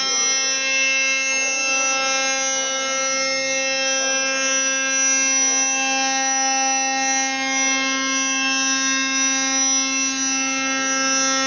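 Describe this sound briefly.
CNC 5-axis machining center's spindle and cutter milling a hollow extruded train-door profile: a loud, steady whine with many evenly spaced overtones.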